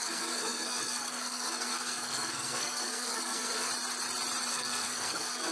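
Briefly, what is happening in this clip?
Electric hand blender with a whisk attachment running steadily, beating eggs and milk into a froth in a plastic bowl.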